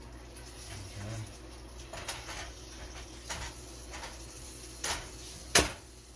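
A spatula stirring and scraping food around a frying pan, with a few short clacks against the pan. The sharpest knock comes about five and a half seconds in.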